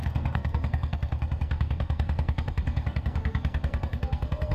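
A small fishing boat's inboard engine running steadily, with a fast, even beat of about ten pulses a second.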